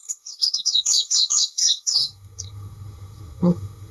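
A bird chirping: a quick run of about eight high chirps, each falling in pitch. They are followed by a faint low hum and a single sharp click near the end.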